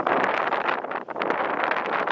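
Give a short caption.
Wind gusting across the microphone: a continuous rushing noise that swells and dips with the gusts.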